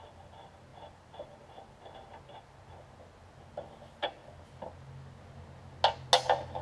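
Hands working on a mower deck's belt and pulleys, with faint handling ticks, then a few sharp metallic clinks of hand tools being picked up near the end. A low steady hum comes in about halfway.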